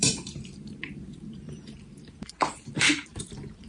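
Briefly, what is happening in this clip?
Forks clinking and scraping on ceramic plates, with chewing.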